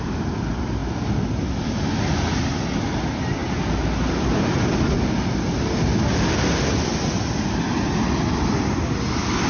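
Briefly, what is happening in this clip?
Heavy storm surf breaking against a seawall and pier.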